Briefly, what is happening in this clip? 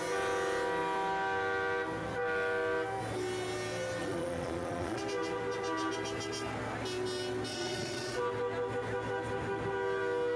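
Several truck air horns sounding at once in long, overlapping blasts of different pitches, each starting and stopping on its own.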